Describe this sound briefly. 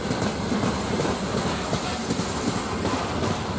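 Freight wagons, open gondolas and hoppers, rolling past at speed: a steady rumble of wheels on rail with a rapid clickety-clack over the rail joints.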